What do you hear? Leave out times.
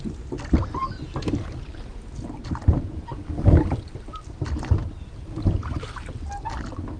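Small aluminium jon boat being paddled: irregular knocks and thumps of the paddle and gear against the metal hull, with water sloshing.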